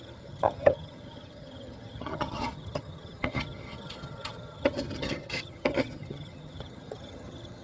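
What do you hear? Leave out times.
Crickets chirring in a steady, fast-pulsing high trill.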